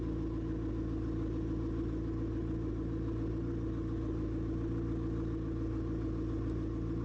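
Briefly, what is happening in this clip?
McLaren 650S twin-turbo V8 idling steadily, heard close at its exhaust outlets.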